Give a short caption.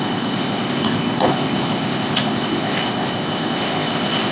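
Kitchen work sounds over a steady background hum.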